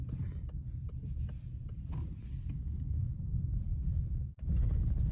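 Low, steady rumble of a car's road and engine noise heard from inside the cabin while driving. It cuts out for a moment about four and a half seconds in and comes back a little louder.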